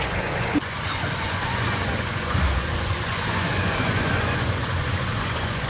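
Water trickling and gurgling, with a steady high-pitched insect drone over it.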